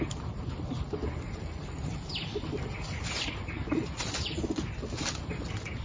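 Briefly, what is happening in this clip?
A herd of guinea pigs feeding on fresh grass and carrot pieces: faint chewing and rustling in the straw, with scattered small clicks and a few short, soft calls.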